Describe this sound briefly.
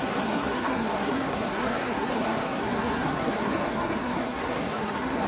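Car wash exit dryers blowing, a loud, steady rush of air with a steady hum from the blower fans.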